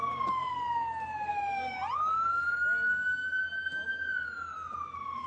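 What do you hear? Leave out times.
Emergency vehicle siren on a wail setting. Each cycle jumps quickly up in pitch, holds briefly.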